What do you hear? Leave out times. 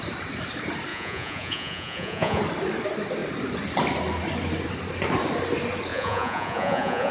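Badminton rally.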